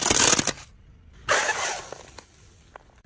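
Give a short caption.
Car tyre rolling over and crushing a series of objects, including bags of crunchy snacks and plastic toys. It comes as a string of separate bursts of crunching, crackling and sharp cracks, with short pauses between them.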